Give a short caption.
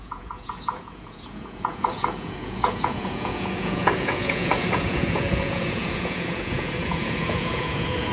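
Train running on the rails: a steady rumble of wheels on track with a thin, high squeal from the wheels.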